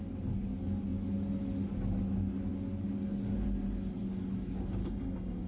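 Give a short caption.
Excavator's diesel engine running steadily under hydraulic load, heard from inside the cab.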